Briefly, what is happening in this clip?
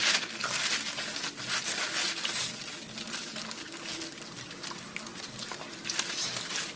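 Puppy tearing at and chewing a piece of raw meat on a plastic bag: the bag crinkles and rustles, with irregular wet biting and chewing clicks.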